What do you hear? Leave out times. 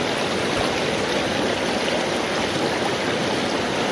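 Shallow stream flowing steadily over rocks with a continuous rippling rush of water.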